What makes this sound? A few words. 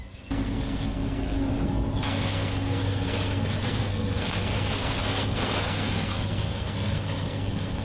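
sack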